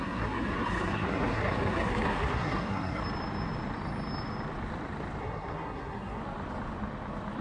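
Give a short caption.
Road traffic.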